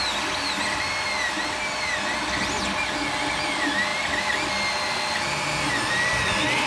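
Creality Ender-3 3D printer printing: its stepper motors whine in quick rising and falling tones as the print head moves back and forth, over a steady fan hum.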